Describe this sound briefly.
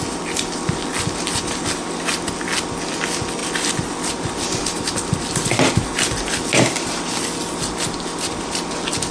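Gloved hands pressing raw ground beef into a loaf pan, with scattered soft knocks and taps of the pan against the counter, about a dozen in all at uneven intervals.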